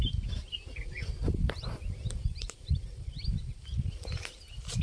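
Small birds chirping in quick, short high notes, over a fluctuating low rumble, with a few sharp clicks.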